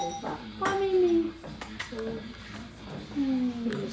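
A few brief wordless voice sounds, with sharp clicks or clinks in between.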